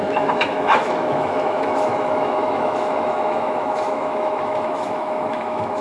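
Model ALe 803 electric railcar with a sound decoder running along the layout track: a steady running noise with a constant whine, faint light ticks, and one sharp click about half a second in.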